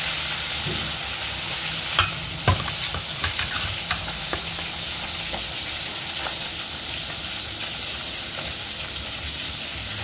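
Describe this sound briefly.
Food sizzling in hot oil in a pan on a gas burner while a spatula stirs it.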